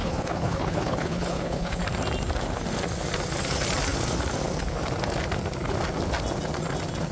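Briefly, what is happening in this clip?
Steady, loud vehicle running noise: a dense low rumble with hiss above it and no clear pitch, unchanging throughout.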